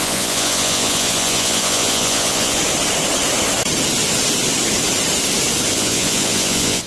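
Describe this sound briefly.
Waterfall heard up close: a loud, steady rush of falling water.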